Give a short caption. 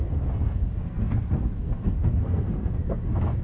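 Strong wind buffeting on the microphone aboard a fast-running panga, with the boat's outboard motor and the rush of water and spray beneath it.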